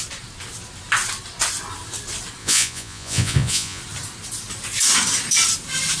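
Close handling noises as fingers work the wire leads of a small electrolytic capacitor: scattered short rustles and light clicks, with a dull bump a little before the middle.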